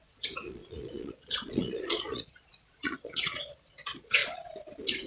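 Soft eating sounds of someone eating pakhala (watery rice) by hand: irregular chewing and small wet smacks and clicks as the fingers work the rice.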